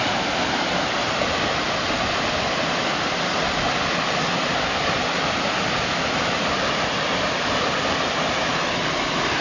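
Steady rushing of a small waterfall, water cascading down a rock face into a pool.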